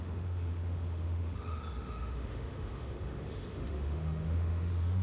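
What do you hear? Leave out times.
Street traffic.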